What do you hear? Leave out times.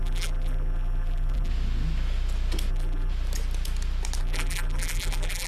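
Foil Pokémon booster pack crinkling and crackling in the hands as it is handled and opened.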